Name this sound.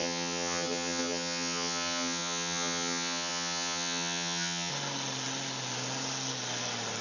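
tractor engine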